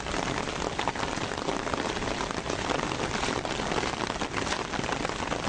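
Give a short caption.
Rain falling steadily, an even hiss of drops on the wet ground.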